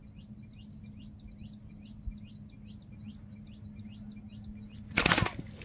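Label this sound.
bird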